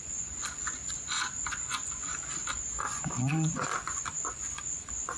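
Light handling noises from hands working masking tape over the hinge of a balsa tail surface: small taps, clicks and rustles of tape and wood. A short hummed vocal sound comes about three seconds in, all over a steady high-pitched whine.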